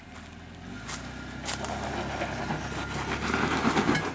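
Toyota LandCruiser 80 Series engine working hard under load as the 4WD climbs rock steps, mixed with tyres crunching over rock. It builds up from about a second in, is loudest near the end, then drops away.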